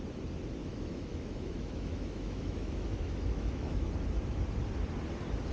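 Steady low wind rumble on the microphone of a roof-mounted camera on a moving car, mixed with road noise.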